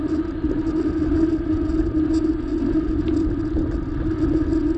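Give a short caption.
Steady riding noise from a moving bicycle: wind rumbling on the microphone and a constant hum with no changes.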